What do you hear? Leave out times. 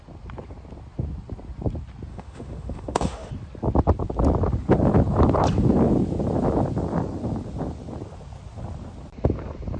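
Wind buffeting the microphone in uneven gusts, with indistinct voices underneath.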